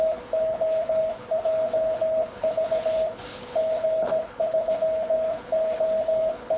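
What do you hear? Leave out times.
Morse code sidetone from an Icom IC-7300 transceiver sending a CW test call, 'TEST TEST DE G3OJV', from its memory keyer while transmitting.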